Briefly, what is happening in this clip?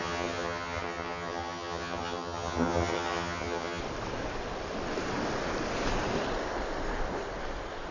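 Small surf breaking and washing up on a sandy beach in a steady rush, with wind buffeting the microphone as a low rumble.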